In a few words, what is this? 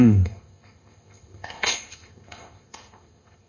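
spoon and bowl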